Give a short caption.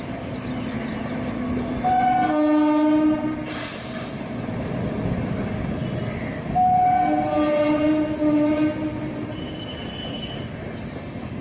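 Indian Railways passenger train passing with a steady rumble.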